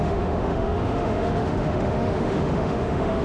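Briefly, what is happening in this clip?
Yamaha R1 sport bike's inline-four engine pulling along at highway speed. The engine pitch climbs slowly and falls away suddenly several times.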